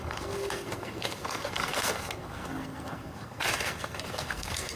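Paper rustling and crinkling as a purchase is handled at a shop counter, with a few sharper clicks and knocks about three and a half seconds in.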